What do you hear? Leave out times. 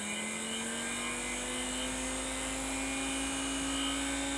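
Nidec Servo G1238X54BHYP-72 high-power 120 mm PWM fan spinning up.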